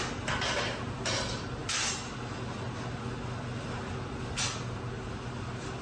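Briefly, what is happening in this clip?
A wheeled caster dolly clattering as it is set down and positioned on a concrete floor.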